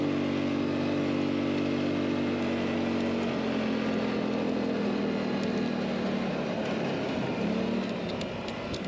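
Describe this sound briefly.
John Deere 7810 tractor's diesel engine running under load.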